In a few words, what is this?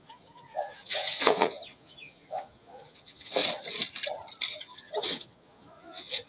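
rain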